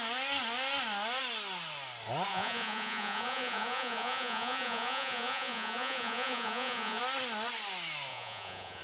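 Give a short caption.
Chainsaw running at high revs while cutting through the base of a large tree trunk. Its engine pitch wavers up and down as the chain loads in the cut.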